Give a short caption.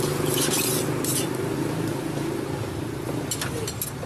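A metal spatula repeatedly clinks and scrapes against small iron pancake pans on a street-food cart's stove, over a steady low hum.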